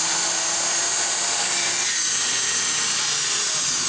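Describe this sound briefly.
BMW 1 Series M Coupé's twin-turbo straight-six running on a chassis dyno.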